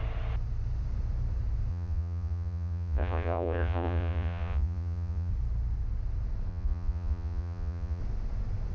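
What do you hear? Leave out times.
Piper Cherokee 180's four-cylinder Lycoming engine running steadily as a low, even drone, heard through the cockpit headset intercom on final approach.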